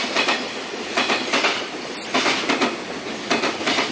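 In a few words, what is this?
freight train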